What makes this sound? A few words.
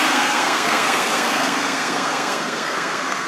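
engine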